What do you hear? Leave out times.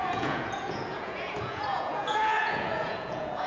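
Basketball dribbled and bounced on a hardwood gym floor, under steady overlapping chatter from spectators and players in a gymnasium.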